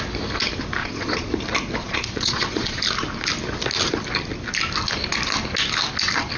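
Eating a crispy, sauce-coated fried chicken drumstick: chewing and biting with many quick, irregular crunches as the meat is pulled from the bone.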